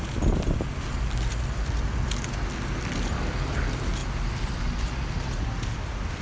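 2020 Harley-Davidson Street Glide Special's Milwaukee-Eight 114 V-twin running steadily through a Rinehart exhaust, briefly louder just under half a second in.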